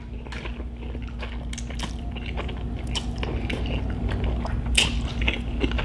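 Close-up wet slurping and chewing of spaghetti carbonara, a string of small wet mouth clicks as the noodles are drawn in, with a sharper click about five seconds in. A faint steady hum lies underneath.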